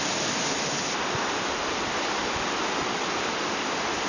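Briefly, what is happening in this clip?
River in flood, its swollen brown water rushing and churning in white-water rapids: a steady, dense rush of water noise.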